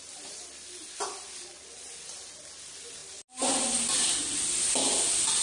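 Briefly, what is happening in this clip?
Leftover food stir-fried in an aluminium wok on a gas burner.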